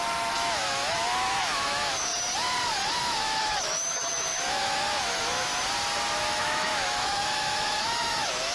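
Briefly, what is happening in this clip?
Onboard sound of a Diatone GT R349 HD quadcopter's brushless motors and propellers in flight: a high whine that rises and falls in pitch with every throttle change, over a steady rush of air.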